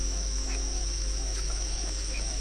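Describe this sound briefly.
Steady, high-pitched shrilling of an insect chorus.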